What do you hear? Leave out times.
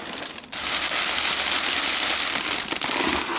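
A plastic bait bag crinkling as it is handled.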